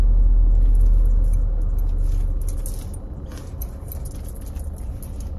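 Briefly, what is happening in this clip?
Low rumble of a moving car heard from inside the cabin, with scattered light clicks and rattles.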